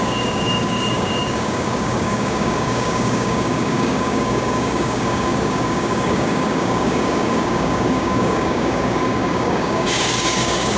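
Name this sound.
subway train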